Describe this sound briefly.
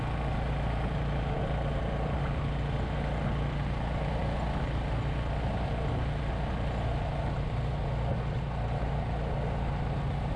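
Motorcycle engine running at a steady cruising speed, with wind rushing over the microphone of a bike in motion.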